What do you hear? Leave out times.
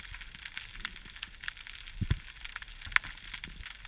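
Underwater ambience heard through an action camera's waterproof housing: a steady, fizzing crackle, with a handful of soft knocks scattered through it.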